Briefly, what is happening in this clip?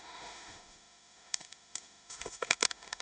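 Scattered clicks and taps from hands handling and opening a cardboard eyeshadow palette.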